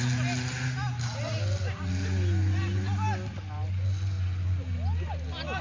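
An engine running steadily close by, its pitch dropping about a second in and rising again near the end, with shouts from players and onlookers over it.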